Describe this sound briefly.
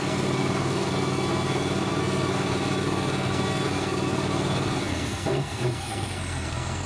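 Tatra 6x6 trial truck's diesel engine working hard up a steep dirt bank.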